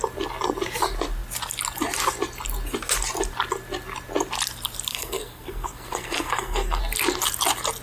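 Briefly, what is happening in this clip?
A person chewing a meal of spicy chicken gizzard gravy, rice and lettuce salad, with wet mouth sounds and many short, crisp crunches.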